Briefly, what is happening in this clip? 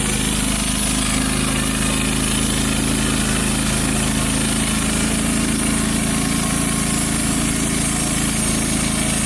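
Wood-Mizer LT35HD portable band sawmill running steadily under load as its saw head cuts through a red oak log.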